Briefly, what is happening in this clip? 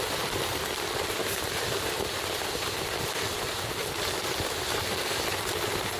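Steady rushing noise of wind on the microphone, dotted with many short crackles and pops.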